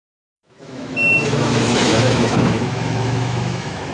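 Silence, then about three quarters of a second in a steady low hum of indoor room ambience fades in. A brief high beep comes about a second in, and a single sharp knock at about two and a half seconds.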